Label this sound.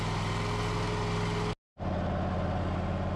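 lawn mower engine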